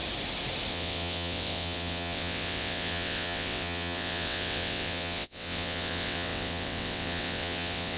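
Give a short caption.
Large gantry milling machine machining a welded steel machine bed.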